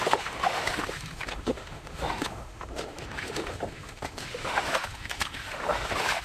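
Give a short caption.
Wet mud squelching and shallow muddy water splashing as hands grope and slap through a flooded rice paddy, in irregular sloshes and splats.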